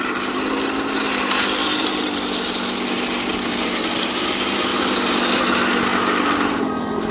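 Heng Long 1/16 Tiger I radio-controlled tank running, its sound unit playing a simulated engine hum that shifts slightly in pitch now and then, over the steady noise of the model's motors and tracks.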